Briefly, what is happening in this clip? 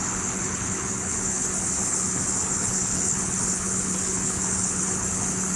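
Insects chirring steadily in a high band over the low, steady engine hum of a distant diesel locomotive.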